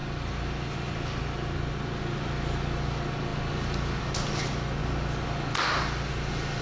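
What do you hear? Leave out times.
A steady low droning hum over a hiss, slowly swelling in loudness.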